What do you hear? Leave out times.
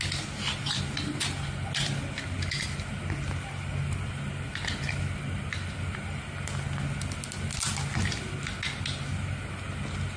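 A small knife blade shaving and cutting into a bar of soap, giving irregular crisp clicks and cracks as flakes break off.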